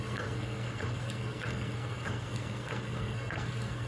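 Epson P405 inkjet printer, converted for DTF printing on roll film, printing: a regular click about every 0.6 s as the print head carriage shuttles back and forth, over a steady low hum.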